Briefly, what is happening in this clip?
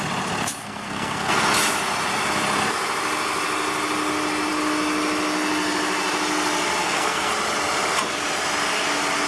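Diesel engine of a yard spotter truck (terminal tractor) running as it moves about.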